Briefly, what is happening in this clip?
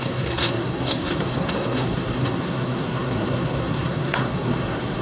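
Metal melon baller scraping the seedy pulp out of a halved zucchini: faint soft scrapes with a few light clicks, over a steady low hum and hiss.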